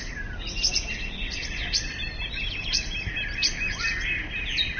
Rural Sound - Birds 3
| - Description - |
Ambient sound of birds singing in a very calm rural area